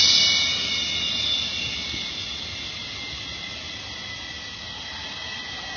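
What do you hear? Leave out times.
MiG-23BN's Tumansky R-29B-300 turbojet running as the jet taxis away.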